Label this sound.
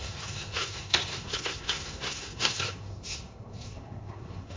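pepper grinder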